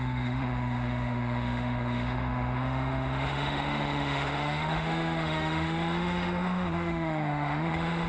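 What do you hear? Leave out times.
Pit bike's single-cylinder engine revving hard as it is ridden fast around a track, heard from on the bike. Its pitch climbs slowly and drops sharply several times as the throttle is rolled off and gears change.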